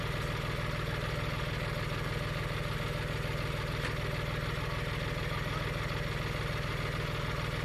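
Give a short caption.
John Deere 5050D tractor's three-cylinder diesel engine idling steadily.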